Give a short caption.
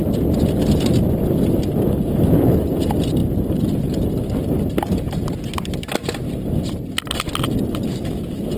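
Mountain bike riding fast down a dirt trail: a loud, steady rumble of tyres on dirt and wind on the camera's microphone, with scattered sharp knocks and rattles as the bike jolts over bumps.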